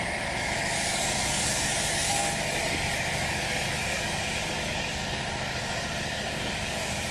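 An engine running steadily under the continuous hiss of water spraying from a fire hose onto a burning car. The hiss is stronger about one and a half to two and a half seconds in.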